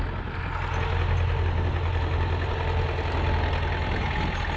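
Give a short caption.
Belarus MTS-50 tractor's four-cylinder diesel engine running steadily under load as its front snow blade pushes snow.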